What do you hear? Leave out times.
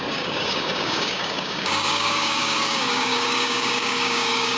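Tractor engines running steadily while they push a snow blade along a road, heard in three joined recordings.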